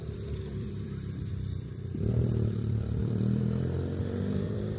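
A motor engine running, its pitch steady with a low hum, getting louder and changing note about two seconds in.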